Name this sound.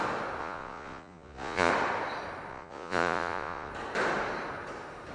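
squash ball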